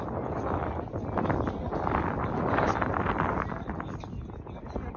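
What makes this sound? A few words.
wind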